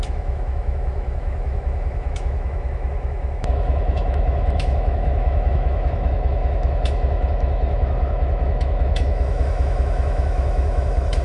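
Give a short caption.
Coal train with TasRail diesel locomotives 2051 and 2054 passing slowly: a steady, loud diesel engine and rolling rumble.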